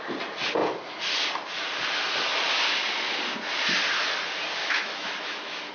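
Hands rubbing and smoothing fiberglass mesh tape flat onto a membrane-coated wall seam: a scratchy rubbing that swells and eases with each stroke, with a couple of brief knocks.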